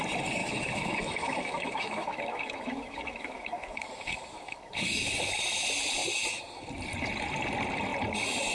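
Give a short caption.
Scuba diver breathing through a regulator, heard underwater: hissing inhalations, about three in all, alternating with the gurgle of exhaled bubbles.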